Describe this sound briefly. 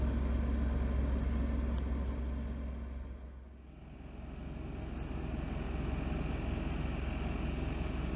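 A parked red box truck idling: a steady low diesel rumble with a steady hum.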